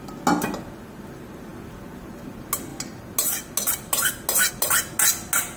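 A metal utensil scraping and clinking against a stainless steel mixing bowl as salad is tipped and scraped out onto a plate. A couple of clinks come near the start, then after a quiet stretch a quick run of clinks, about three a second.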